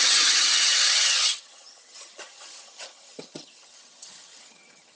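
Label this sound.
cordless drill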